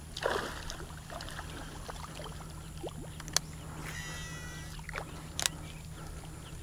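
Light water splashing and knocks from a fishing kayak: a short splash about half a second in, two sharp clicks later on, and a brief warbling whine in between, over a steady low rumble.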